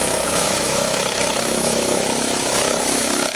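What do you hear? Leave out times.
Helicopter descending and setting down to land: steady, loud turbine and rotor noise.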